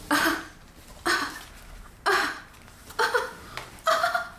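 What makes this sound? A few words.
laughter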